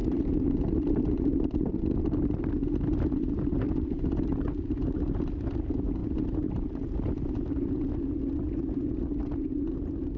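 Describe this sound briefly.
Steady wind buffeting and rumble on an action camera riding on a mountain bike over a bumpy dirt track, with scattered small rattles and clicks from the bike; it slowly gets quieter.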